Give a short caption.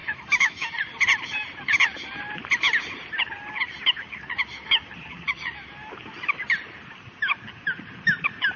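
A flock of Eurasian coots calling.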